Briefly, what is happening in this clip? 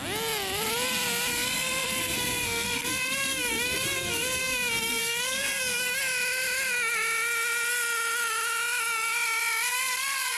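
Lawn mower engine running loud and steady, its pitch sagging and recovering several times as it labours under the load of very tall grass.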